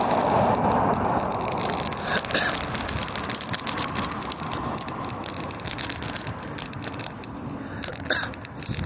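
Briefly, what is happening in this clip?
Riding noise on a bicycle: a continuous rush of rolling and rattling noise with a few slow swells.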